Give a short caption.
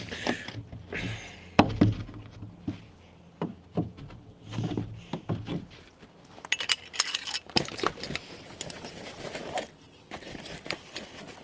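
Scattered wooden knocks and taps as plywood boards and a metal hinge are handled and fitted on a chicken-coop wall.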